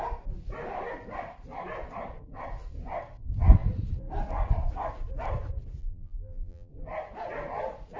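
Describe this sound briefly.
A dog barking over and over in runs of quick barks, with short pauses between runs.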